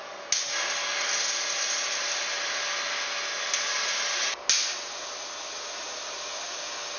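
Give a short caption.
Metal finishing on a cast bronze piece in several short cuts.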